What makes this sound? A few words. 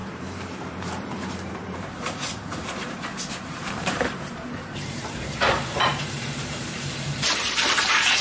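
water tap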